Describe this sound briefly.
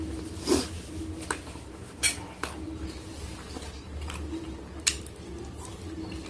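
Eating sounds: a metal fork clicking sharply against a glass baking dish several times, with soft chewing of ravioli in creamy white sauce, over a steady low hum.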